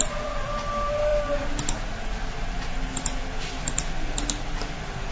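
Computer mouse and keyboard clicks: about seven short, sharp clicks spaced irregularly, over a low steady hum.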